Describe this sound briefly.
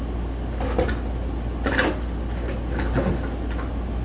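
Plastic toy play kitchen being handled: its small doors and pieces opened, shut and knocked in a scattered series of light knocks and clatters.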